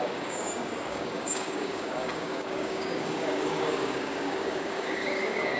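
Indistinct chatter of several people talking in a large hall. A faint steady tone joins about one and a half seconds in.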